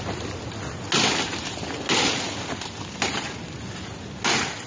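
Machete chopping into dry bamboo litter and soil to dig out a wild bamboo shoot: four sharp strikes about a second apart, the third one lighter.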